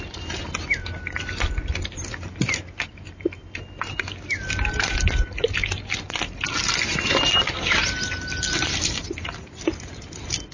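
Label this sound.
dry leaves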